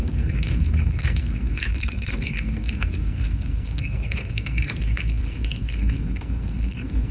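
A cat biting off and chewing blades of fresh cat grass close to the microphone: quick, irregular crisp crunches and snips.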